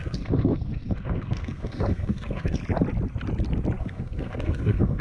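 Canoe paddle strokes, with water splashing and dripping off the blade, under steady wind buffeting the microphone.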